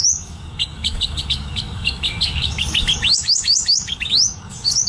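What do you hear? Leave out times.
Sepah hutan minivet calling.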